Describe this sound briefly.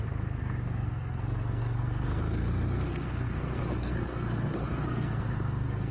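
ATV engine running while the four-wheeler drives over rough grass.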